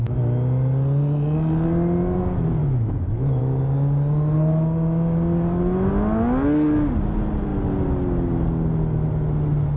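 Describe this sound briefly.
Suzuki Hayabusa's inline-four engine running under a steady cruising throttle. Its pitch rises and falls with the throttle.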